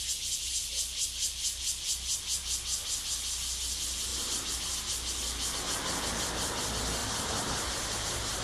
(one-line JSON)
{"title": "Sec., Zhonghua Rd., Luye Township - Cicadas and Traffic Sound", "date": "2014-09-07 09:28:00", "description": "Cicadas sound, Birdsong, Traffic Sound, Small village, Near the recycling plant\nZoom H2n MS+ XY", "latitude": "22.95", "longitude": "121.14", "altitude": "196", "timezone": "Asia/Taipei"}